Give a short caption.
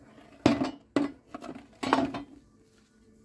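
Garden rake's fanned tines scraping across paving stones: three short rough scrapes in quick succession.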